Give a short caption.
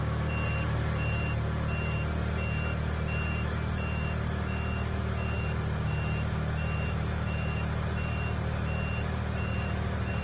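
Side-by-side utility vehicle driving on a wet road: a steady engine and drivetrain drone.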